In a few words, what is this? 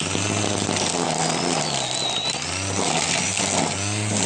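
brush cutter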